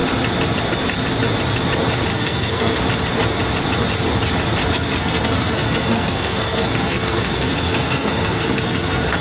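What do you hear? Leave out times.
Cab noise of an FS E.636 electric locomotive running along the line: a steady mix of traction-motor drive and wheels on the rails, with a constant hum and fine rattling.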